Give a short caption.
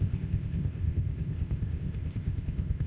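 A small engine running steadily, a low drone with a fast, even flutter.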